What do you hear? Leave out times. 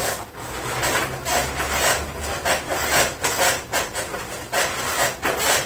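Hands, clothing and the treatment table's cover rubbing and rustling in short, irregular strokes as a patient's hip is worked by hand, the leg held flexed and pressed and pulled along its length.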